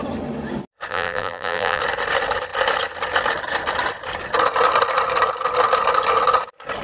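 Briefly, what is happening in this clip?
Steady mechanical rattling with a fast, even ticking on top.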